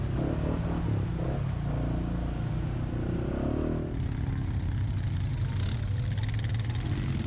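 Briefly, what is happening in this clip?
Honda Foreman ATV engine running steadily at trail speed, its note rising and falling a little with the throttle, with some clatter from the machine.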